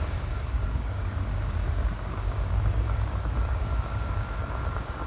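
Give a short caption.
Road and traffic noise heard from a vehicle driving through city streets: a steady low rumble under a noisy hiss, which changes abruptly a few times.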